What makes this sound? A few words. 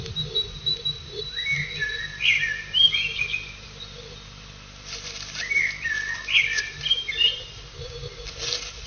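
songbird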